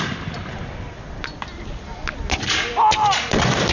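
Black-powder rifle muskets firing blank charges in a ragged, uneven string of single shots, with several going off close together about three and a half seconds in. A man shouts once just before that cluster.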